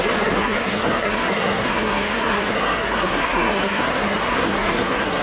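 Steady, even hiss of room background noise with a faint low hum underneath, unchanging throughout.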